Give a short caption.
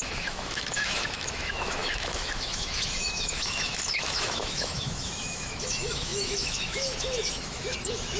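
Forest bird calls: a low hooting call repeated in quick short runs, with higher short whistles and chirps.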